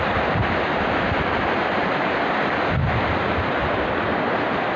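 Steady rushing of shallow river water, with a couple of brief low bumps.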